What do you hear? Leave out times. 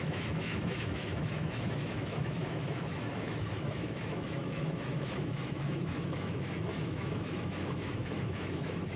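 Automatic car wash heard from inside the car: water spray and wash machinery drumming on the windshield and body, a loud, steady rush and rumble with a fast, even flutter.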